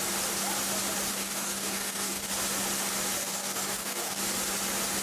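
Diaper and sanitary napkin production line machinery running: a steady, loud hiss with a constant low hum underneath.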